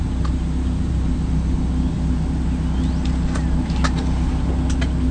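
Steady low engine hum with a few faint clicks.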